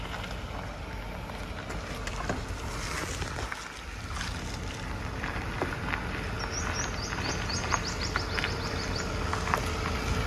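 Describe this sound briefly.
Hyundai Grand i10 hatchback driving slowly over a rough, stony dirt track: a faint engine with small crunches and clicks from the tyres on stones.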